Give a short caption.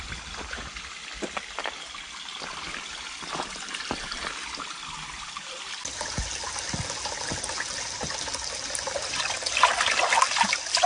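Shallow creek water trickling over rock.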